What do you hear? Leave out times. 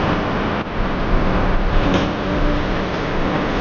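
Outboard motor of a center-console boat running steadily as the boat cruises past, with the rush of water and wake along the hull.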